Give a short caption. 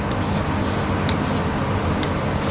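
Aerosol spray-paint can hissing in many short bursts, laying paint over bare, freshly ground steel to keep it from rusting.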